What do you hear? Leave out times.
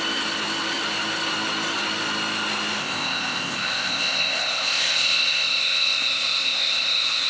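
Kawasaki ZX-10R inline-four engine idling steadily just after starting, on a test run to see whether oil pressure now builds after a new oil filter was fitted.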